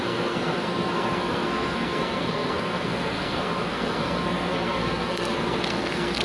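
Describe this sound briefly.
Steady background hum and hiss.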